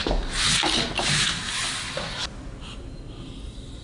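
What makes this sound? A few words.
paper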